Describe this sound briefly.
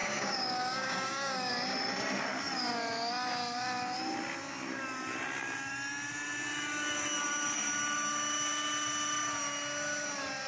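Align T-Rex 600 radio-controlled helicopter in aerobatic flight: a steady whine from its engine and rotors that rises and falls in pitch through the manoeuvres, swelling louder a couple of times.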